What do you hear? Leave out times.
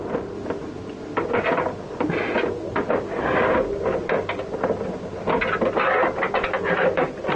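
The metal case of a 3Com Switch 4228G network switch being handled as its clipped-on lid is worked off: scattered sharp clicks and knocks with a few short scrapes of metal and plastic.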